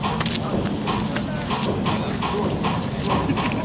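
Rhythmic clacking, about three knocks a second, over a low steady hum from the rollout train slowly hauling the Soyuz rocket transporter along the rails.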